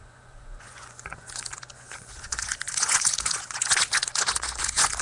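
Foil wrapper of a Topps Strata trading card pack crinkling as it is handled and torn open, starting about one and a half seconds in and growing louder.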